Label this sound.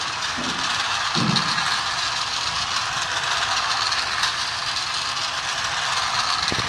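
RC car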